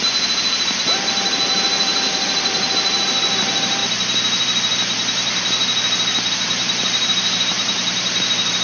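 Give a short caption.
Steady hiss of Cessna 152 cabin noise with the engine's low drone underneath and a thin high whine that slowly sinks in pitch.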